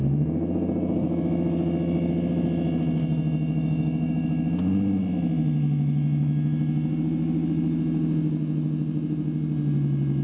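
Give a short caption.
Turbocharged RB25DET straight-six running on its new coil-on-plug ignition. It idles with its revs wavering.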